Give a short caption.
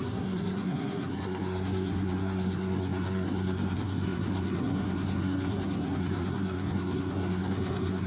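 Small two-bladed helicopter running on the ground with its main rotor turning, a loud, steady engine and rotor hum that holds one pitch throughout.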